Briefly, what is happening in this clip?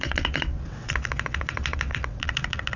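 Ikki68 Aurora mechanical keyboard, built with a polycarbonate plate, lubed and filmed Marshmallow switches and IFK Comfy keycaps, typed on in fast runs of keystrokes broken by short pauses.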